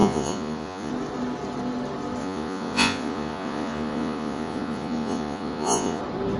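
Three sharp clinks of metal kitchenware, pots and utensils knocking, spaced about three seconds apart, over a steady low hum.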